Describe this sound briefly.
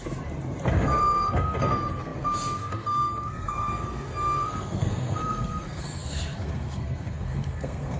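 Garbage truck's diesel engine running steadily.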